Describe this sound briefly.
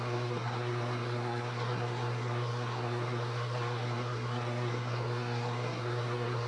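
A motorised appliance running steadily: an unchanging low electrical hum under an even rushing noise, like a fan.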